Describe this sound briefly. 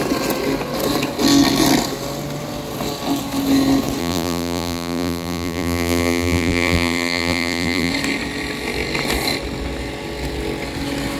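Landxcape LX790 robotic lawn mower's brushless blade motor starting up and whirring as the mower cuts through tall, wet weeds, its pitch dipping and rising again and again.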